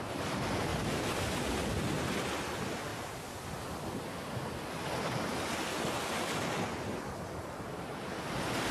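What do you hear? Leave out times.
Small waves breaking and washing up a sandy beach close to the microphone.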